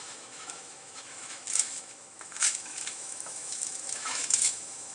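A few short scraping rustles of a spatula against a crisp rava dosa as it is folded on a hot oiled pan, over a faint steady sizzle.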